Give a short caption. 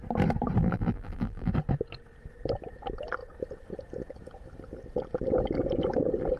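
Pond water gurgling and splashing around a camera held among crowding koi, with many irregular clicks and splashes.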